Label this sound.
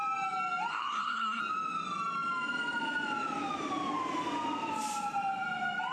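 siren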